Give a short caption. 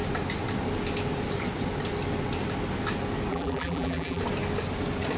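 Reef aquarium's water circulation: steady trickling and dripping water, with a faint steady hum.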